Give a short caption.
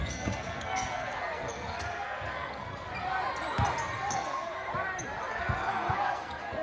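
Basketball game in a gym: many short sneaker squeaks on the hardwood court and a few ball bounces, over crowd chatter.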